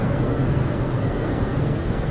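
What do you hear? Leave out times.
Car driving through a road tunnel, heard inside the cabin: steady engine and tyre noise with a constant low drone.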